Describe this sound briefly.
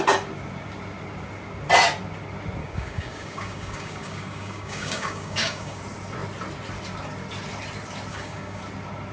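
Dishes clinking and knocking.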